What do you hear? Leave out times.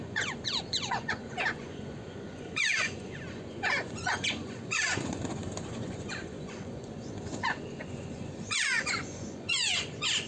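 Crows cawing and mynas calling, many short harsh calls in bouts with a couple of brief lulls.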